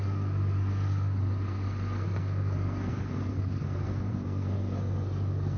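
Fishing boat's engine running steadily while the boat is under way, a constant low drone with a thin steady whine above it, over the rush of the wake along the hull.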